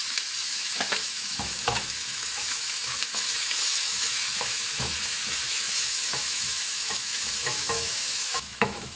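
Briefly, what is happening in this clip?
Diced chicken and onion sizzling in a frying pan, a steady hiss.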